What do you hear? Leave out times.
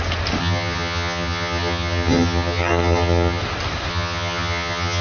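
Steady rain falling on wet ground, with louder individual drops landing close by now and then.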